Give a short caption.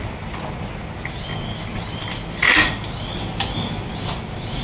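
Hand tools and metal motorcycle parts being handled.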